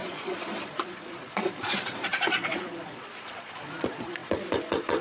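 A wooden paddle scraping through thick cooked mash in a large metal pot, then knocked sharply against a metal pot about six times in quick succession near the end, shaking the mash off. Birds call faintly behind.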